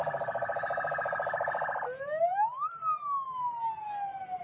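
Convoy escort vehicle's siren: a rapid pulsing tone that switches about two seconds in to a wail, rising for about a second and then slowly falling.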